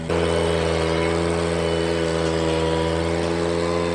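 Ventrac compact tractor's engine running steadily as it drives a power rake through the gravel driveway. It steps up in loudness about a third of a second in, then holds steady.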